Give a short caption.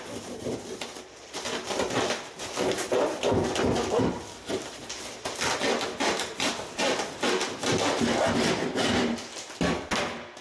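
Handsaw sawing through a 200 mm roll of loft insulation still in its plastic wrapping: runs of rapid back-and-forth strokes.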